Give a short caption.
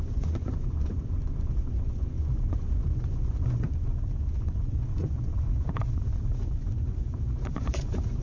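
An off-road vehicle driving along a sandy dirt track: a steady low rumble of engine and tyres.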